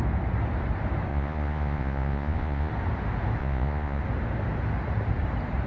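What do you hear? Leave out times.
Steady low rumble of distant engines: a diesel freight train approaching, mixed with city traffic.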